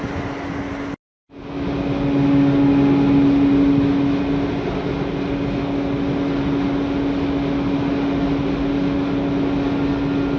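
Steady machinery hum aboard the Maersk Montana container ship: a constant low drone over an even rushing noise. It drops out for a moment about a second in, then comes back a little louder for a couple of seconds.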